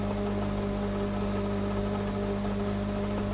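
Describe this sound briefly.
Countertop blender motor running steadily at one speed as it blends a yellow-green mixture, a constant hum that does not change.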